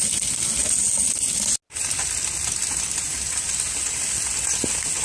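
Steady hiss and sizzle from a large wok of freshly steamed, leaf-wrapped sticky-rice dumplings giving off steam, with a few small clicks. The sound drops out briefly about two seconds in.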